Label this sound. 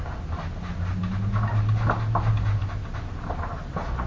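spray bottle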